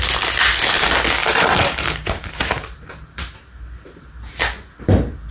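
Foil wrapper of a trading-card booster pack being torn open and crinkled for about two seconds, followed by scattered short crackles and clicks as it is handled.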